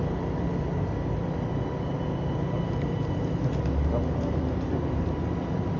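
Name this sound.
traffic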